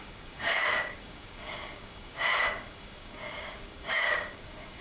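A woman's forceful exhales, three of them at an even pace about every second and a half, each one timed to the lift of a side-plank hip dip.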